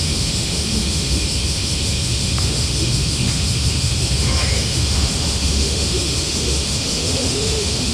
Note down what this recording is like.
Cicadas singing and people playing ground golf in Hatonomori Park on a host summer day.